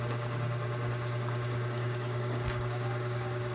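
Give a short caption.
A steady low electrical hum, such as an appliance or motor running.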